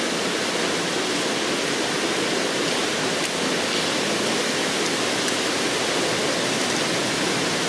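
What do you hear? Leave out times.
Steady, even rush of running water, unchanging throughout.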